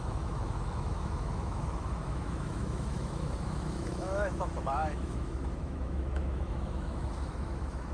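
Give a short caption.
Steady road-traffic noise from motorbikes and cars passing on a country road, a constant low rumble.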